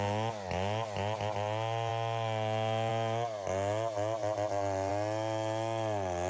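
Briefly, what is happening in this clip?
Two-stroke chainsaw engine running unevenly, its speed wavering up and down continually and dropping off sharply several times before picking up again. This choppy, surging running is the fault the owner asks viewers to diagnose.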